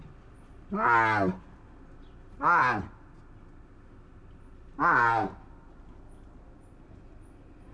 La tigresa Rita se muestra algo celosa cuando alguien visita a su vecino Tipsy, el león, e intenta llamar la atención.